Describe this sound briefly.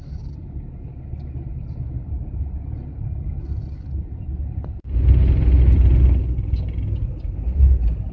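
Low, steady rumble of a GAZelle van's engine and road noise heard from inside the cab while driving.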